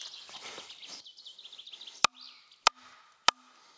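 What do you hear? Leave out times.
A wooden stake being driven into the ground.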